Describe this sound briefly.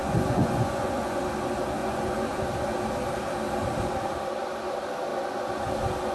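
Steam locomotive at a station platform: a steady hiss of steam with a hum under it, and a few low thumps.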